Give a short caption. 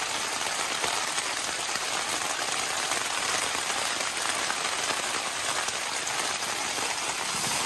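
Heavy rain falling on a tarped-over tent, heard from inside the tent: a dense, steady patter of drops on the fabric.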